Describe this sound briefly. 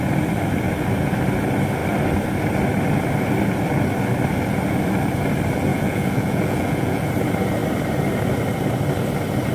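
Blowtorch running steadily, heating oxalic acid in a vaporizer so the acid's fumes fill the beehive against varroa mites.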